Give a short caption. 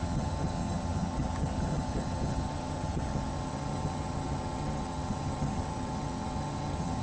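Steady electrical mains hum from the sound system.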